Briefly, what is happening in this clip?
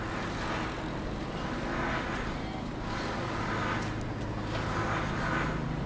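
Street ambience with a motor vehicle's engine running.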